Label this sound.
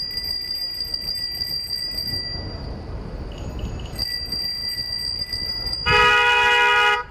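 bicycle horn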